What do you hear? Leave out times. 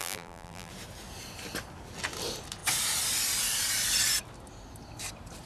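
Aerosol can of brake cleaner spraying in hissing bursts onto a new front brake disc, degreasing it of factory grease.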